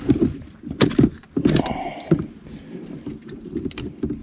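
Scattered knocks, taps and clicks of fish and tackle being handled in a fishing boat, with a cluster of sharper knocks about a second in.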